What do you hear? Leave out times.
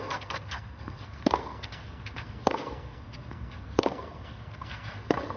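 Tennis rally on a clay court.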